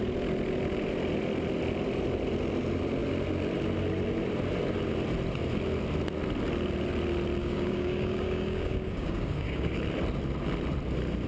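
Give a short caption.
Racing kart's Honda GX160 single-cylinder four-stroke engine running hard on track.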